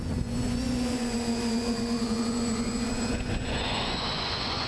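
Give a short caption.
Electric motors and propellers of a camera drone, heard from the camera on board: a loud steady buzzing hum with a high whine, its pitch wavering and dipping as the motors adjust.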